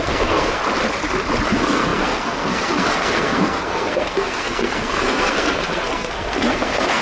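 Shallow seawater lapping and sloshing: a steady watery rush with small irregular splashes.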